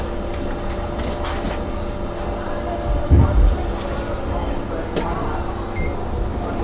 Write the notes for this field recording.
Photocopying things in the Oxford Brookes Library for a workshop I'm giving in a week's time. I can't actually see the JHB building on the Satellite view as the view seems not to have been updated since the new building work has finished, but I'm pretty sure the sound is in the correct place in relation to the recognisable (and remaining) architectural features of the campus. The new JHB building is all open plan with very high ceilings, so chatter drifts in when there are pauses in the techno rhythms of the photocopier.